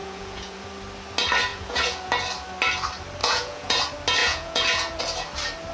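Metal ladle scraping and swirling around the inside of a wok in quick strokes, about two a second, starting about a second in, with a little sizzling.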